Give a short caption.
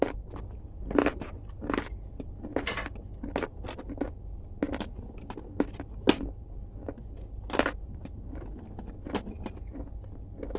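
Close-up crunching as Kurkure corn puff sticks are bitten and chewed.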